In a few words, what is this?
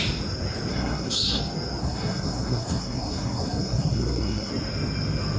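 animal chirps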